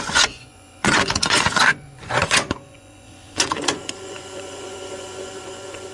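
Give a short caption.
Typing on a keyboard.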